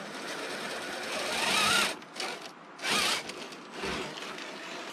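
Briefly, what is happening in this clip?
Electric motor and geared drivetrain of a 1/10-scale RC rock crawler whining as it climbs over rocks.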